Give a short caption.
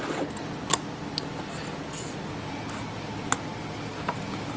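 Thin steel oil-ring rails and expander clicking and scraping against a Continental F245 piston as the three-piece oil ring is worked into its groove by hand: scattered small clicks and ticks over a faint steady hum.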